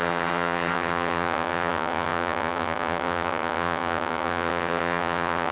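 Electric motor and propeller of a radio-controlled ASW28 motor glider running steadily in flight: a steady hum under a rush of airflow hiss, heard from a camera on the plane's wing.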